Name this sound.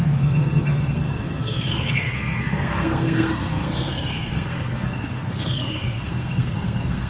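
engine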